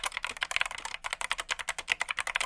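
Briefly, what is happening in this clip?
Steady fast typing on a Geek GK61 60% keyboard with stock, unmodded Gateron Optical Black linear switches.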